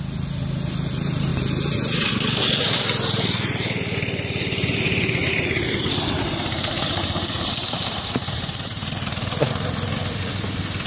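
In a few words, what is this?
go-kart engine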